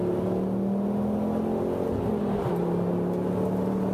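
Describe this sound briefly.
Mk2 Ford Focus ST's turbocharged five-cylinder engine under track driving, heard from inside the cabin over tyre and road noise.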